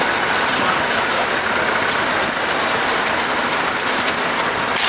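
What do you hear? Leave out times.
Street ambience with indistinct voices, broken by several sharp metal clanks from an ambulance stretcher being wheeled and loaded.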